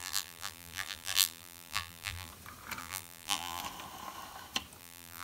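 Plastic Plarail toy train cars clicking and tapping as they are handled and set down on a wooden floor, with a brief scraping rustle about two-thirds of the way in.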